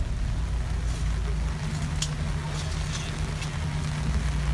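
Steady rain on a wet parking lot, over an unbroken low rumble of idling vehicle engines.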